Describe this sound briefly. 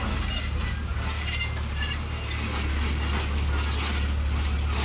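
Dump truck engine running steadily at low revs while the truck and its trailer are moved, with metallic clanks and rattles.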